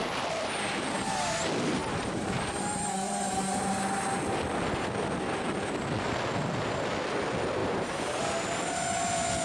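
ZMR250 quadcopter's motors and propellers whining, the pitch gliding up and down as the throttle changes, over a steady rush of wind and prop noise on the drone's onboard camera.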